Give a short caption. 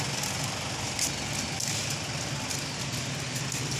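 Motorcycle engine running steadily at low speed, a low even hum.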